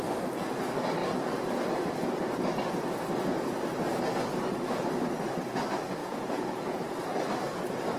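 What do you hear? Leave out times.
Yoro Railway electric train running along the track, heard from inside the rear cab: a steady rumble of wheels on rail, with the clack of rail joints passing under the wheels.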